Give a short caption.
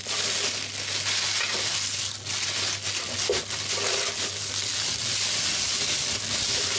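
Dry pinto beans clicking and rattling as they are handled in a crinkling plastic bag and poured and sifted in the hand.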